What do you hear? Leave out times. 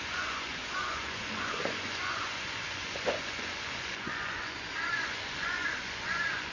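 Vegetables sizzling in hot oil in a large iron kadai while a metal spatula stirs and scrapes against the pan.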